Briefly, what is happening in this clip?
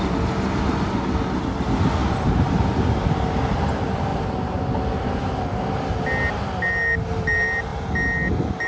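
Komatsu D51PXi crawler dozer's diesel engine running steadily.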